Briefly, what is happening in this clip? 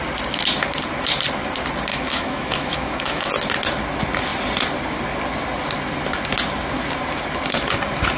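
A foil Pokémon trading-card booster pack torn open by hand.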